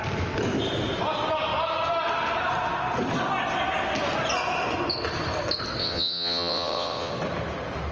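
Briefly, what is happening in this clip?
Futsal players' voices calling and shouting in a large, echoing sports hall, mixed with the thuds of the ball being kicked and bounced on the hard floor.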